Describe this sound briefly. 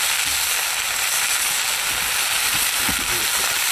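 Sliced pork sizzling and frying in a wok over a hot wood fire, stirred with a metal ladle that scrapes and clicks against the pan.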